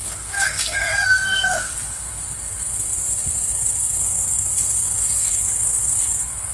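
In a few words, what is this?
rooster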